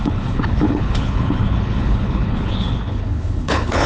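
Steady rumble of road traffic, with a few faint clicks and knocks.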